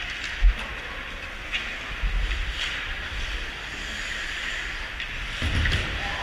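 Ice hockey play: skate blades scraping on the ice with scattered sharp clacks of sticks and puck, and one loud low thump about half a second in. A low rumble comes in near the end.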